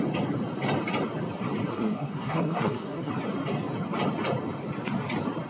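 Passenger train running onto a steel truss rail bridge, heard through an open carriage window: a steady low running noise of wheels on rail with frequent sharp metallic clanks at uneven spacing.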